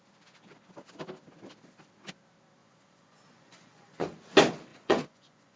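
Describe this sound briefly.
A person walking in and opening a refrigerator door.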